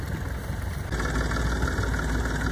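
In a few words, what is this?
tractor engine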